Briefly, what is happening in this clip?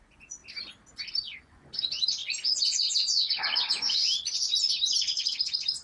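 Caged finch singing.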